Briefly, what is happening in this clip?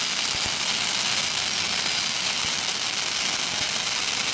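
Many long strings of red firecrackers going off together: a dense, continuous crackling rattle of countless small bangs.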